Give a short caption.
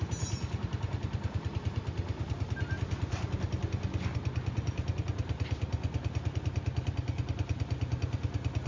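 Honda CG125's air-cooled single-cylinder four-stroke engine running in neutral, heard through its stock exhaust as a steady train of firing pulses.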